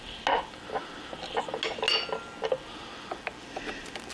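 Hand tools clinking against the metal lathe apron as its screws are backed out with a screwdriver: a run of sharp metal-on-metal clinks and taps. The loudest come about half a second and two seconds in, the second with a brief ring.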